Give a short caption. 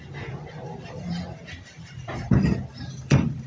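Metal blender motor parts being handled: the new armature and its bearing bracket rattle and clink against the metal base housing.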